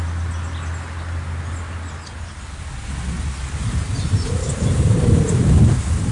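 Low outdoor rumble that builds over the last few seconds, with a faint hum rising and falling in pitch near the end.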